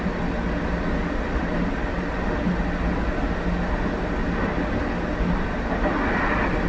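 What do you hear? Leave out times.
Meitetsu 1030 series electric train running on its bogies (running gear taken over from the 7500 series Panorama Car), a steady rumble of wheels, motors and track as heard from the vestibule deck.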